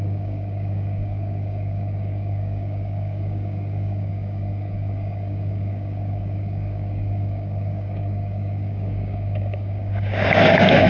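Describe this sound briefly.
Camera housing dipped into an aquarium.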